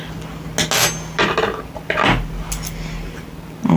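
A few short, sharp metallic clicks and clinks as a steel crochet hook is put down and a pair of scissors is picked up and opened, the loudest about two seconds in.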